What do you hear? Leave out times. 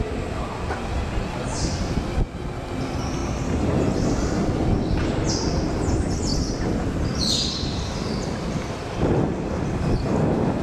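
Go-kart driving on an indoor concrete track heard from on board: steady kart running noise and rumble, with short high-pitched tyre squeals several times as it takes corners.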